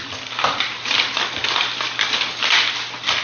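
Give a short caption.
Dense, irregular rustling, tapping and clattering of objects being handled, over a faint low steady hum.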